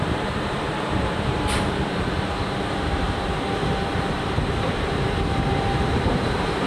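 SNCF BB 22200-class electric locomotive pulling away with its train, a steady running noise with a faint thin whine. A brief high squeak comes about one and a half seconds in.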